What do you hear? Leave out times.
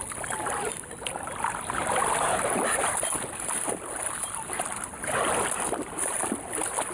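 A dog wading and splashing through shallow floodwater.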